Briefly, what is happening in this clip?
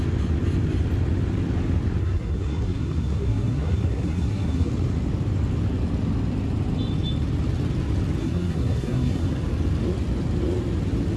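Engines of a large group of motorcycles and quad bikes riding slowly together, a steady low drone.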